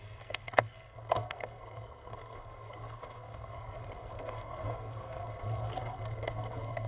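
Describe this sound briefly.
Cyclocross bike ridden over grass and dirt, heard through a bike-mounted action camera: steady tyre and wind rumble.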